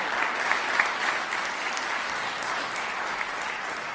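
Audience applauding, a dense patter of many hands that eases slightly toward the end.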